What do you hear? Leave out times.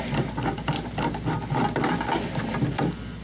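Screwdriver driving the two small screws of a light-switch cover plate.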